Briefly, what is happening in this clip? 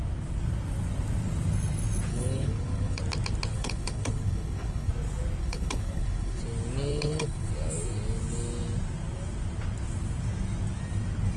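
Computer mouse clicking as curve nodes are placed and dragged in a drawing program.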